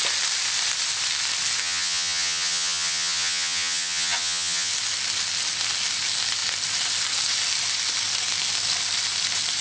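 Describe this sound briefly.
Meat-wrapped carrot and komatsuna rolls frying in hot fat in a pan, a steady sizzle throughout, with a few faint ticks.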